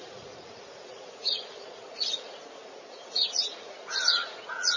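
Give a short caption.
Birds chirping.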